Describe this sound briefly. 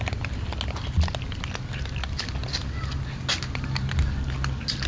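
A crowd of cats crunching and chewing dry kibble, a dense scatter of small sharp crunches and clicks over a steady low rumble.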